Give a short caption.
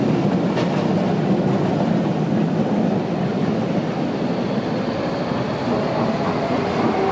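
A London Underground Jubilee line 1996-stock train runs out along the platform with a steady rumble.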